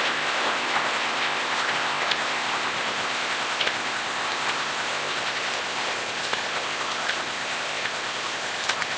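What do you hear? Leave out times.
Steady rain falling on jungle foliage, an even hiss with scattered louder drops landing close by at irregular moments.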